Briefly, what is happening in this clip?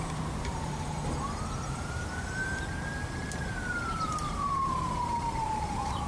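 A siren wailing.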